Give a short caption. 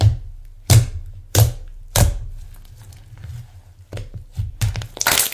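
Hands squeezing, stretching and folding thick slime with eyeshadow mixed in, giving loud, irregular crackles and pops as trapped air pockets burst.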